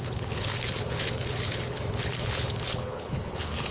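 Plastic film wrapper of an onigiri (seaweed-wrapped rice ball) crinkling and crackling irregularly as it is peeled open by hand.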